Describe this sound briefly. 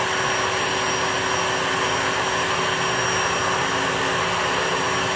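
Power drill running steadily under load, pre-drilling a hole into steel for a Screw Blunt Tip stud. Its motor gives an even whine with no change in speed.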